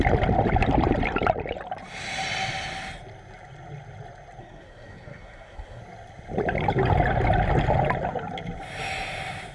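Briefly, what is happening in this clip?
Scuba diver breathing through a regulator underwater.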